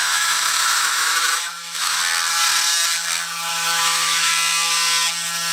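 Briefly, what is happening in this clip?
Oscillating multi-tool with a triangle-tooth plunge blade cutting into an old pine door, giving a steady buzz that dips briefly several times as the blade is worked through the wood.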